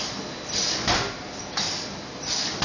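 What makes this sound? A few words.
cup making machine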